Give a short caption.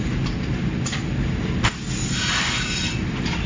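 Steady machine hum from a coffee bag-packing machine, with scattered light clicks.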